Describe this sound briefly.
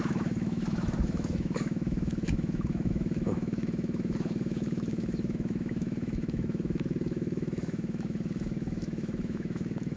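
Water splashing and sloshing now and then as a net is hauled by hand through shallow water and tangled water hyacinth, over a steady low rumble.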